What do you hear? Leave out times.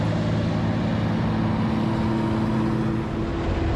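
Diesel engine of an AGCO DT240 tractor running steadily with a droning hum.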